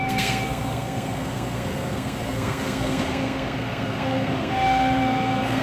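Toronto subway train running on Line 2, heard from inside the car: a steady rumble with a constant motor whine. Two brief higher squeals come through, one at the start and one about four and a half seconds in.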